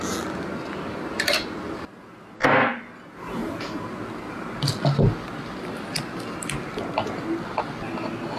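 Small clicks and taps of a knife and a ceramic plate over a steady background hiss, with one louder knock about two seconds in.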